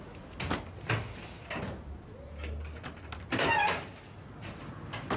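Glass-paneled door being handled and pushed: a series of separate sharp clacks and knocks, with a short squeak in a louder cluster about three and a half seconds in.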